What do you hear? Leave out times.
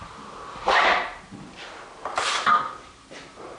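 Steel drywall trowel scraping through wet joint compound.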